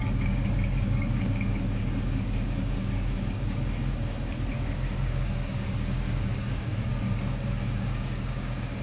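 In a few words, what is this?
truck engine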